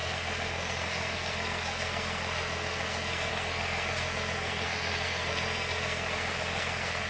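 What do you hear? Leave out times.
An engine running steadily at idle, an unbroken low drone.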